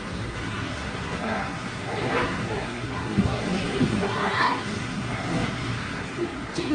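Indistinct voices of people talking in the background, over a steady low hum.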